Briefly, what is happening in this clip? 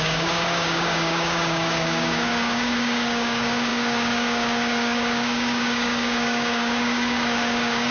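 Optimum 9200 high-speed blender blending almonds with water.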